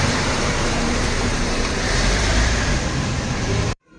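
Steady loud rumble with hiss, like a motor running close by, cutting off abruptly just before the end.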